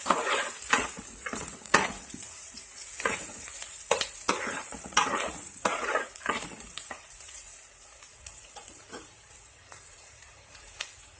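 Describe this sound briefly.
Chopped onions and green chillies sizzling in hot oil in a metal pan.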